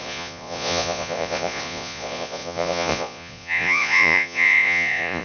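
Free-range chickens: soft rapid clucking for the first few seconds, then a rooster crows about four seconds in, a pitched call that bends at first and ends in a long held note, the loudest sound here.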